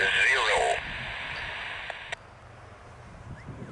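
A voice transmission over a radio scanner, thin and hissy, ends about a second in. The radio hiss carries on and cuts off abruptly about two and a half seconds in, leaving faint outdoor wind and a low distant rumble.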